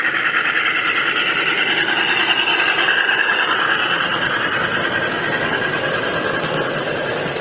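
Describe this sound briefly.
A G scale model diesel locomotive and its hopper wagons running past on outdoor garden track.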